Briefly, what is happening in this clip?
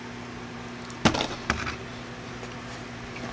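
A person chewing food at close range: quiet eating sounds with a few sharp clicks and ticks.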